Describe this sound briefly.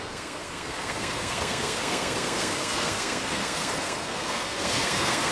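Ocean surf.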